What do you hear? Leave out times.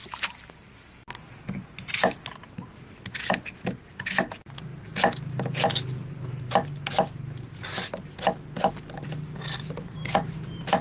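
Food-preparation knocks: a long, irregular run of sharp knife chops and taps on a cutting board.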